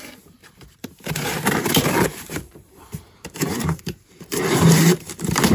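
A cardboard shipping box being opened: the packing tape is slit and the flaps are pulled back, in two rough scraping, rustling bursts with a few sharp clicks. The second burst is the louder.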